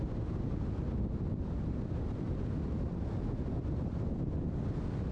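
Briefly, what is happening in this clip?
Steady road and wind noise of a car driving at highway speed, a constant low rushing with no engine note or other events standing out.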